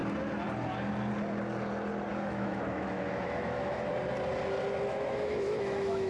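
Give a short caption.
Several vintage-class dirt-track race cars running at speed on the oval as they take the checkered flag. Their engine notes overlap and hold fairly steady, shifting in pitch as the cars come around.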